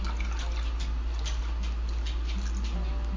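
Lye solution pouring in a thin stream from a glass measuring cup into a bowl of oils, trickling and splashing as cold-process soap batter is started, over a steady low hum.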